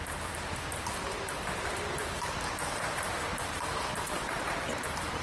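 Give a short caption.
Table tennis balls clicking off bats and tables in rallies: irregular, sharp ticks over steady background noise.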